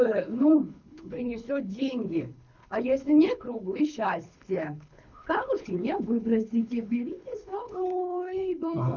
Riezupe sand cave excursion
Excusion in Riezupe quartz sand caves. 11 meters under ground.
Latvija